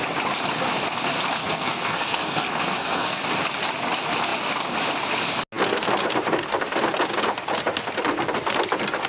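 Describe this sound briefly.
Heavy hailstorm: hail and rain coming down hard in a dense, steady patter.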